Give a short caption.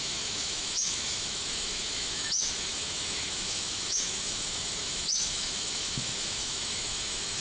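Outdoor insect drone, steady and high-pitched.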